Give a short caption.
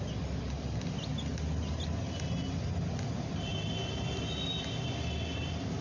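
Steady low rumble of road traffic.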